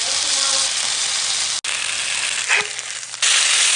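Ground-beef smash burger sizzling in a hot cast iron skillet as a metal spatula presses it flat. The sizzle cuts out for an instant just before two seconds in and gets louder about three and a half seconds in.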